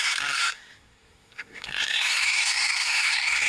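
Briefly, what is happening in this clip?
A pig squealing loudly in long, high-pitched screams.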